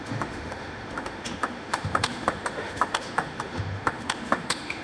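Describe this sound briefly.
Table tennis ball in play.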